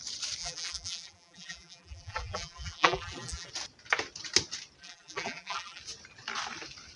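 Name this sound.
rooster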